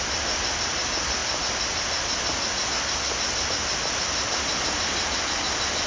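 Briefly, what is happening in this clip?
Rainforest insect chorus.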